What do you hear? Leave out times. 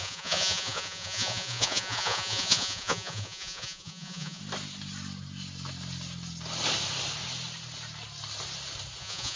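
Dry bamboo leaves and stems rustling and crackling as bamboo poles are pulled through a thicket, with frequent sharp knocks and snaps of the stalks.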